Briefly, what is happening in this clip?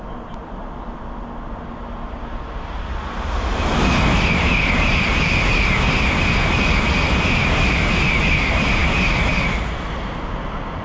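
A Tokaido Shinkansen train passes through the station at high speed: a loud rush of wheel and air noise with a steady high whine.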